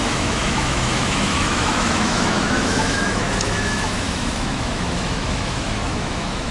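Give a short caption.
City street traffic on wet pavement: a steady wash of road noise from passing cars.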